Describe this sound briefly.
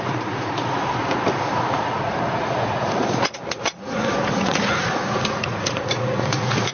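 Clicks and clunks of a 1989 Toyota Hiace cab seat's latch and hinge as the seat is unlatched and tipped up, over a steady low hum.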